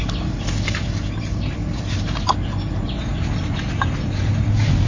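A few faint light clicks and taps as a 60 ml plastic syringe draws oil out of an oil catch can bowl, over a steady low background rumble.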